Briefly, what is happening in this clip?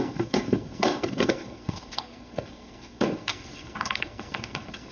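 Clear plastic food storage box and its lid being handled on a counter: a rustle of plastic.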